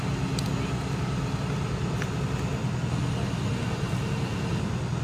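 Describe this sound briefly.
An engine running steadily at idle, a low even drone.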